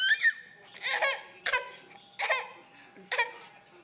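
Baby laughing in about five short, high-pitched bursts, each a quick run of pulses.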